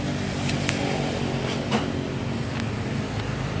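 A steady low motor hum, like an engine running nearby, with a faint click about a second in.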